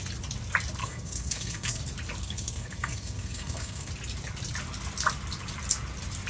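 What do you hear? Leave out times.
Meltwater dripping from icicles on the porch roof edge and from ice-coated trees: an irregular patter of many drips over a low steady rumble.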